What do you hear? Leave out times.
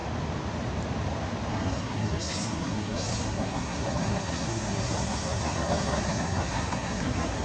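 BNSF freight train rolling past, a steady rumble and clatter of its cars' wheels on the rails.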